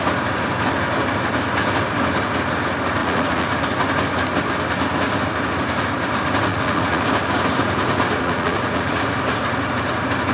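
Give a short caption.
Heavy tank-chassis tracked recovery vehicle running: a steady diesel engine with its tracks clanking.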